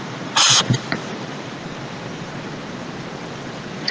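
A single short, sharp breathy burst from a person close to the microphone, like a sneeze or forceful exhale, about half a second in. Two faint clicks follow, then only a steady hiss.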